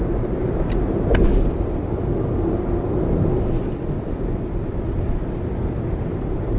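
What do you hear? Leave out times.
Steady road and tyre noise inside the cabin of a Lexus RX 450h cruising on an expressway: a continuous low drone. A few brief thumps stand out.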